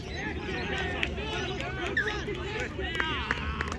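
Distant overlapping voices of players and spectators calling out across an open playing field during a touch-football game, with a few sharper shouts near the end.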